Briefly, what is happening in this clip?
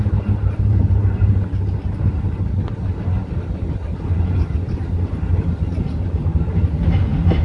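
Foden steam wagon running slowly on the road, a steady low mechanical rumble with a quick regular engine beat, heard from onboard behind the cab.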